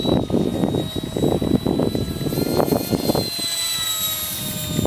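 A 55 mm six-blade electric ducted fan on a micro RC jet whines steadily as it flies overhead. Its pitch rises a little about halfway through and falls again as it passes. A loud, gusty rumble of wind on the microphone runs underneath and eases near the end.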